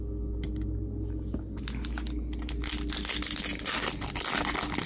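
Foil wrapper of a Topps Chrome baseball card pack torn open by hand, crinkling and crackling. It starts about two seconds in after a few light clicks and is loudest near the end.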